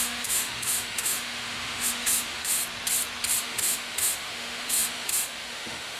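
A hand wire brush scrubbing the metal end fitting of a model steam locomotive's superheater element, in quick back-and-forth strokes of about three a second, in runs that stop about five and a half seconds in. It is cleaning crud and corrosion off the fitting's seal surface.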